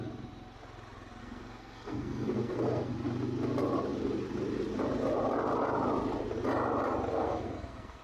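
Honda motorcycle's engine running as it is ridden, louder from about two to seven seconds in, then easing off.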